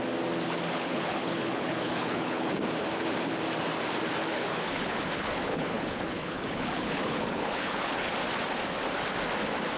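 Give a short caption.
Boat engines running through breaking inlet waves, over a constant wash of rushing, splashing water.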